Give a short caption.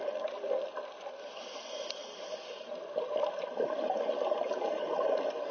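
A scuba diver breathing through a regulator underwater. Each breath is a short hiss on the inhale.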